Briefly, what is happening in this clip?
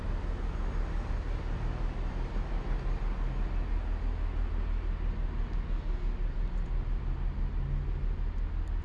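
Class 68 diesel locomotive idling with its train standing at the platform.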